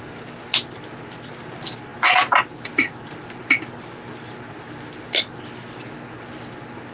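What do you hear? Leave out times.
Small spring-loaded thread snips clicking as they are picked up and snipped.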